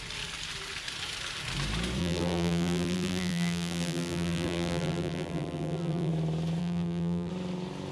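Classic saloon car driving through a shallow ford. About one and a half seconds in, its engine note comes in loud, rising then dipping and holding steady, over the hiss of water sprayed up by the tyres.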